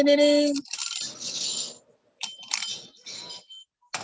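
A timer alarm sounding a loud, steady, low buzzing tone that cuts off suddenly under a second in, followed by faint scattered clatter and rattling.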